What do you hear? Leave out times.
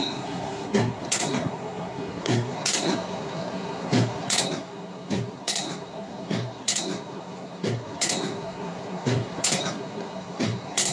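Laser hair removal handpiece pulsing along the chin.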